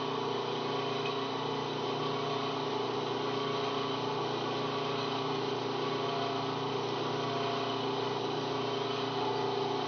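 Metal lathe motor running at a steady speed, spinning a pool cue butt, with a constant hum and hiss that cut off suddenly at the end.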